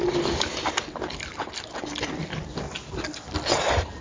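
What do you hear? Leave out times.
Two people eating chicken liver, gizzard and egg curry with rice by hand: close chewing and crunching with irregular mouth clicks, and fingers working rice and curry on steel plates.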